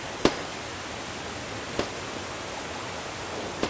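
Muddy floodwater gushing through holes broken in a garden wall, a steady rush, with three sharp knocks of a tool striking the wall about every one and a half seconds.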